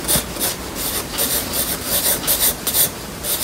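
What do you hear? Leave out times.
Pencil sketching on paper: a faint run of short, quick scratching strokes as lines are drawn.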